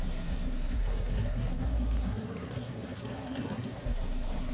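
V8 engine of an Oldsmobile Cutlass 442 rumbling loudly as the car rolls slowly past at low speed, with crowd voices, easing off briefly in the middle.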